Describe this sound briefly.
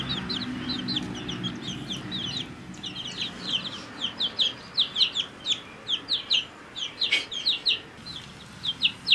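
Two-week-old baby chicks peeping.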